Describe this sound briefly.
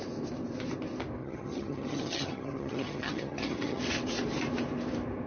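Paper red envelopes and banknotes being handled by hand: repeated crinkling and rustling as an envelope is opened and a note drawn out, over a faint steady hum.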